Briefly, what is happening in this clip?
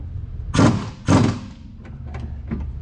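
Metal tools clanking and rattling in short bursts while a bolt is fitted by a vehicle's rear differential, over a steady low hum.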